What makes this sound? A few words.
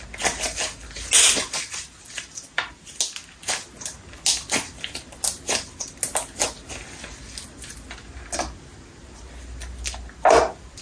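slime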